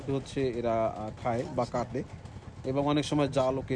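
A man talking in Bengali, with no other sound standing out.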